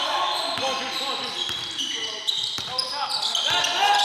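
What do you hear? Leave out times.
Basketball game play in a gymnasium: a ball bouncing repeatedly on the hardwood floor under indistinct shouting from players and spectators, echoing in the hall.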